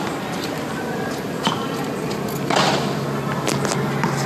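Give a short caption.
Tennis ball being hit back and forth with rackets and bouncing on a hard court during a rally: a series of sharp pops.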